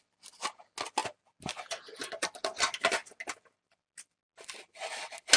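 Thin metal shield and plastic flap being peeled and pried off the back of a laptop LCD panel, crinkling and crackling in a string of small clicks and rustles. The clicks are busiest from about one and a half to three and a half seconds in and again around four and a half seconds in.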